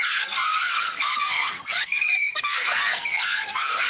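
A dog frightened by a life-size toy tiger, squealing and yelping in many short, high-pitched cries in quick succession.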